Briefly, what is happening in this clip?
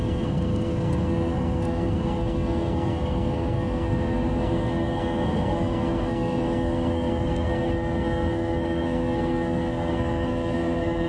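The Airbus A320's IAE V2500 turbofan at takeoff thrust, heard from the cabin beside the engine: a steady buzzsaw drone made of many evenly spaced tones, the sign of the fan blade tips running faster than sound.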